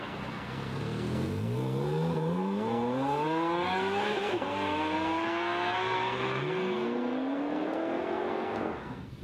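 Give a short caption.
Porsche 718 Cayman GT4 RS's 4.0-litre naturally aspirated flat-six accelerating hard, its note climbing in pitch and dropping at each upshift several times.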